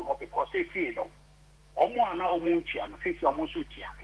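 Speech only: a man talking, with a short pause in the middle, over a steady low hum.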